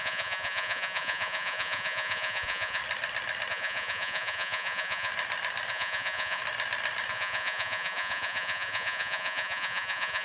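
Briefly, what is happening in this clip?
A homemade steam turbine running, a CD wheel driven by a steam jet from a candle-heated soda-can boiler. It makes a fast, even ticking rattle over a steady whine.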